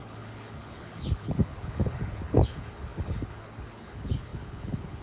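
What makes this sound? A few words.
jet aircraft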